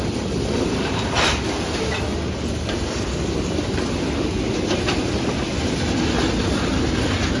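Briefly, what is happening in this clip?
Freight train's covered hopper cars rolling across a grade crossing.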